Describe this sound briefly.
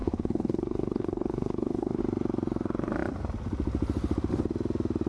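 Suzuki DR-Z400's single-cylinder four-stroke engine running under way as the dirt bike is ridden, easing off briefly a couple of times before pulling again.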